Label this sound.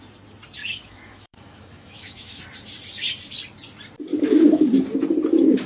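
pigeon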